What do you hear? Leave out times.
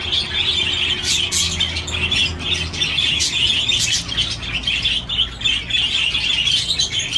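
A flock of budgerigars chattering without a break: a dense twittering peppered with many short, sharp chirps.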